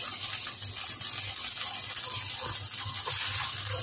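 Marinated meat sizzling on the wire rack of an electric grill over glowing heating elements, a steady hiss with a brief louder burst about three seconds in.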